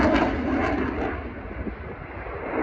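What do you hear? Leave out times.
Jet noise from an RAF Eurofighter Typhoon's twin EJ200 turbofans as it flies overhead.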